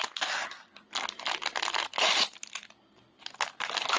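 A thin crimp-sealed plastic packet being torn open and crinkled by hand, in irregular crackling bursts. The loudest tear comes about two seconds in, followed by a brief lull before more crinkling.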